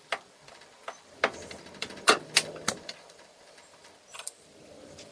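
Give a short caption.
Pliers clicking and tapping against the steel clamp screw of a Stanley 742 clamp-on vice.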